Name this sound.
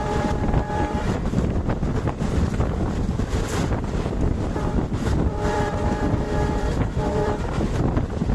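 train horn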